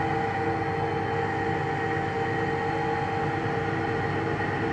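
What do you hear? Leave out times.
Runmaster RUN 330x1000RR tool room lathe running under power longitudinal feed, its headstock and apron gear trains giving a steady, even whine of several tones as the carriage travels along the bed.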